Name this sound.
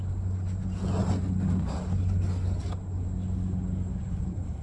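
vehicle engine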